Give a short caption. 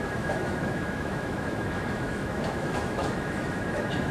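Steady hall noise with a constant high-pitched whine, and a few faint clicks from chess pieces and clock presses in a blitz game.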